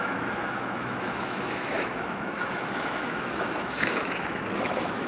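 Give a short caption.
Rhine river water lapping and splashing at the bank, with irregular small splashes over a steady wash of moving water and some wind.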